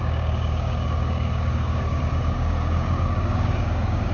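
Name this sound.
tractor engine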